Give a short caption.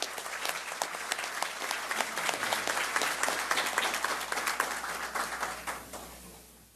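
Audience applauding.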